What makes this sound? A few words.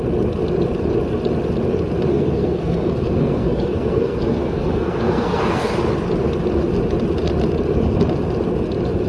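wind noise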